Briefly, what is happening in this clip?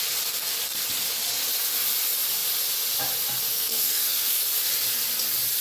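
Ground spice paste and fried potato wedges sizzling steadily in hot oil in a kadai as the masala is fried down, stirred with a metal spatula.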